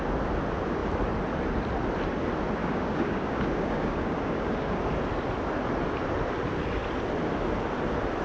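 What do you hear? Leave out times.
Steady, even rushing noise of wind on the microphone and moving river water around a kayak, with a low weir spilling water ahead.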